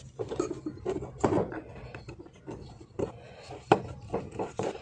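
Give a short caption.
Small metal clinks and taps from a steel pin punch and a short steel rod working on a Zigana pistol's slide.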